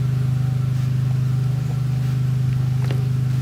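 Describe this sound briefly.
A steady low hum, with a few faint light taps.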